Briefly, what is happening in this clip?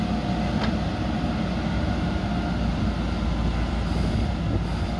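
JCB 3DX backhoe loader's diesel engine running steadily under load as the backhoe digs soil from a trench and dumps it into a dump truck. Short whines come and go over the engine, with a few sharp knocks.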